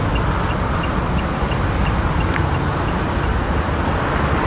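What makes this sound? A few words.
car warning chime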